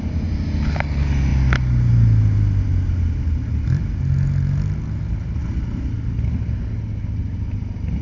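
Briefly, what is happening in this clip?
Motorcycle engine running steadily while riding, heard from the bike's handlebars with rumbling wind noise.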